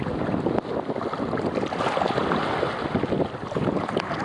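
Wind buffeting the microphone: a steady, rough rumbling noise.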